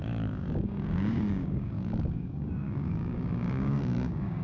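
Motocross dirt bike engines revving, their pitch rising and falling with the throttle as the bikes race around the track.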